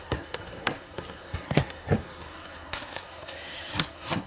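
Irregular knocks, taps and rubbing as a carpeted trim panel is pushed and fitted into place over a car amplifier mount, the loudest knocks about two seconds in and near the end.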